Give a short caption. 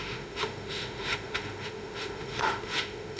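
Scissors snipping into a small cardboard packaging box: a few irregular, sharp snips.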